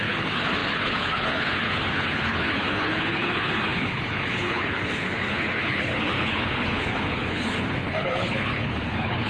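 Steady noise of busy road traffic, cars and jeepneys driving past close by.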